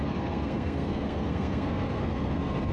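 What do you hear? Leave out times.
Cummins ISL9 inline-six diesel of a 2011 NABI 40-SFW transit bus running steadily, heard from on board inside the bus together with road noise, the engine note holding level without revving up or down.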